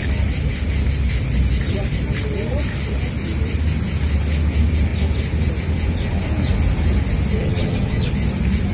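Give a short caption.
Insects chirring steadily in a fast, pulsing high trill, with a low rumble underneath.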